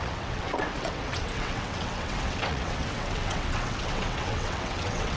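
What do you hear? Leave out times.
Light drizzle falling on a wet concrete yard: an even hiss of rain with a few sharper ticks scattered through it.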